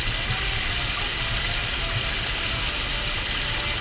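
Steady outdoor ambience by a swimming pool: a low, unsteady rumble with a faint, even hiss of water.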